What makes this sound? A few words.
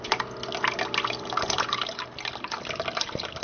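draining water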